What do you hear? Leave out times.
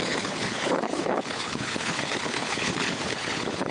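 Skis running over groomed snow with wind rushing on the microphone during a downhill run, a steady hiss.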